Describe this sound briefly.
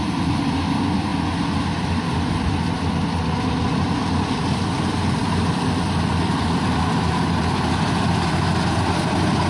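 Yanmar 850 rice combine harvester running steadily as it cuts and threshes rice, its engine and machinery giving a continuous hum.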